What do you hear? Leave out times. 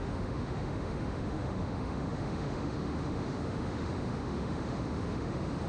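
Fountain 47 powerboat with triple Mercury 1350 engines running at speed: a loud, steady rush of wind and water with a deep engine drone underneath, unchanging throughout.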